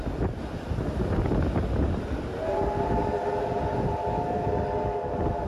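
Steam locomotive whistle sounding one held, chord-like blast of about three seconds, starting about halfway in and cutting off near the end, over the steady rumble of the train.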